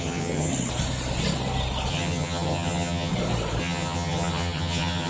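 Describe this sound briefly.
Diesel engine of a six-wheel Isuzu dump truck running and revving, its pitch rising and falling again and again as the truck works and manoeuvres.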